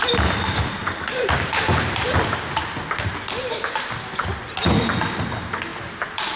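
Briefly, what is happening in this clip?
Table tennis ball clicking off bats and the table in quick runs of hits, in two rallies.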